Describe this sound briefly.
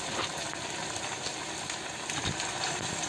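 Jackfruit seed vadas deep-frying in hot coconut oil.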